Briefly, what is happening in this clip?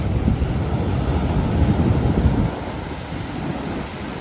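Ocean surf breaking and washing up the beach, with wind buffeting the microphone.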